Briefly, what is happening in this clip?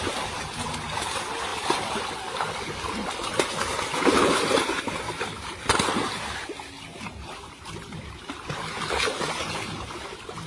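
Water splashing and churning as many large fish thrash inside a seine net being hauled closed in a shallow muddy pond, with people wading through the water.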